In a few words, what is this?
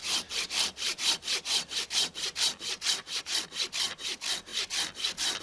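hand saw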